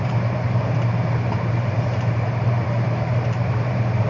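Steady low hum of room and equipment background noise, with a few faint clicks of a computer mouse as the randomize button is pressed.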